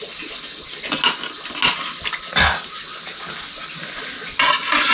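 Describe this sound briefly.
Metal spoon clinking and scraping against a steel cooking pot as boiled pork is lifted out. Irregular sharp clinks.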